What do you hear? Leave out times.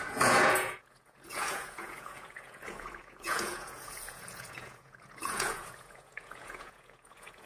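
Metal perforated spatula stirring chicken feet through thick, wet masala gravy in a metal kadhai: several wet scraping strokes.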